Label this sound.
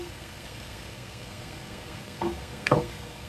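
handling noise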